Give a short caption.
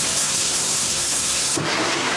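Heavy rain pouring in a severe thunderstorm.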